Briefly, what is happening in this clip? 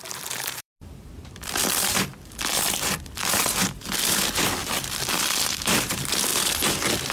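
Hands squeezing and kneading slime in a series of short clips, each a dense run of quick, sharp crackles and squelches.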